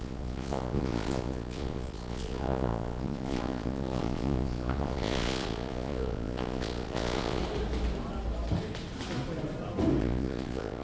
quite interieur of the synagoge and transfer to the nearby pub
Favourite sounds of Prague project
11 May 2011, 22:02